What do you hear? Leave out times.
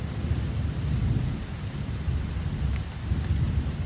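Heavy rain falling steadily, with two long low rolls of thunder.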